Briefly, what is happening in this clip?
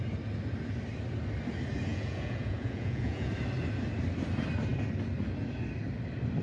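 Freight cars rolling past: a steady rumble and clatter of steel wheels on rail, with a thin high wheel squeal.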